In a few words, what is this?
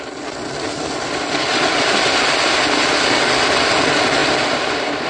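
firework rocket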